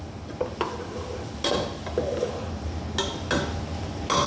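A metal spoon stirring sliced onions with carrot and celery as they soften in a stainless steel saucepan: a steady scraping stir with light sizzling, broken by a few sharp knocks of the spoon against the pan, which ring briefly near the end.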